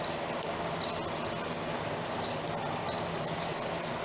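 An insect chirping steadily and high-pitched, about three chirps a second, over a steady background hum.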